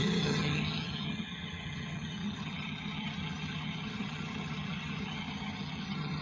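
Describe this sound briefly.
VW 1.9 TDI (ALH) four-cylinder turbodiesel idling steadily, heard at the exhaust tailpipe.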